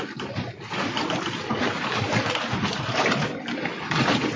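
Knives cutting and scraping through tuna flesh on a wooden deck, with a few sharp knocks of blade on wood near the end, over a steady rushing noise.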